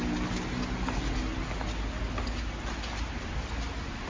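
Footsteps on stone paving, a few faint clicks over a steady low outdoor rumble. A low steady hum fades out in the first second and a half.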